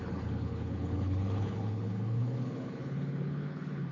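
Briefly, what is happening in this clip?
Dodge Charger's 5.7 L Hemi V8 starting with a sudden loud flare through an exhaust whose active valves are held open by a pulled fuse.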